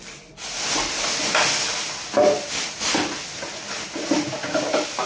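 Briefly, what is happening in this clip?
Rustling and clattering of someone rummaging through a bag of empty plastic toiletry bottles and tubes, with several sharper knocks of containers against each other.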